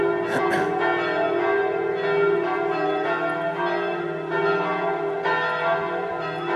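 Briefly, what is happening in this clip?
Bells ringing continuously, many overlapping strikes whose tones ring on.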